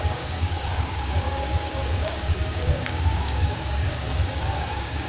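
Slices of besan-coated mint patode shallow-frying in hot mustard oil in a nonstick pan: a steady sizzle with a few small crackles.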